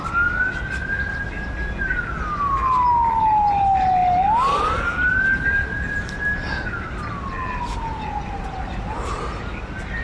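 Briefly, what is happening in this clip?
Emergency vehicle siren in a slow wail, rising quickly in pitch, holding high.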